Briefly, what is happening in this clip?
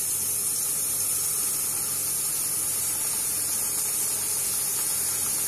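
Battered bitter gourd slices deep-frying in hot oil in a steel kadai: a steady sizzle.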